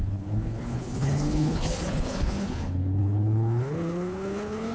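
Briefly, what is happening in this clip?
Lamborghini Huracán's V10 engine, running through a new exhaust, accelerating hard through the gears. The pitch climbs in each gear and falls back at each of several upshifts.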